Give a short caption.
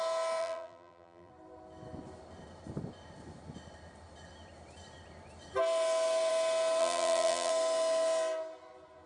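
Diesel freight locomotive's multi-tone air horn sounding the grade-crossing signal: long, long, short, long. The engine grows louder as it approaches.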